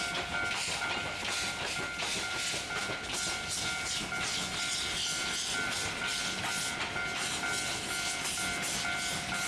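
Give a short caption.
DT668 steam locomotive running.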